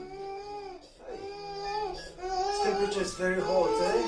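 A sick toddler crying in a run of long wails, each about a second and arching up and down, louder in the second half.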